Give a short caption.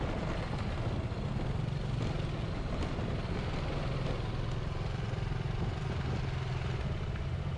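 Motor scooter running at low town speed, heard from the rider's seat as a steady engine drone mixed with road and wind noise.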